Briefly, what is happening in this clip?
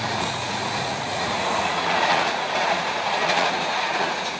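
Rajdhani Express coaches running fast over a small railway underpass bridge: a loud, steady rumble with irregular clattering of wheels over the track and bridge.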